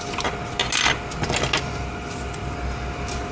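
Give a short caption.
Scratching of drawing strokes on paper, first with a coloured pencil and later with a felt-tip pen drawing short strokes.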